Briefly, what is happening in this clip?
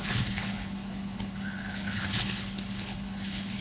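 Small paint roller being rolled over a mosaic tile wall with tile paint: irregular rubbing and scraping strokes.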